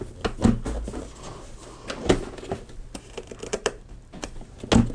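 Plastic housing of an iDPRT SP420 thermal label printer being handled and moved on a desk: scattered light clicks and knocks, with three louder knocks, about a second in, around two seconds in and near the end.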